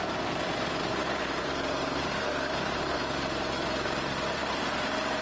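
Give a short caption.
Small weed eater engine running steadily, spinning a 12-volt DC motor used as a generator. A steady tone sits over the engine noise.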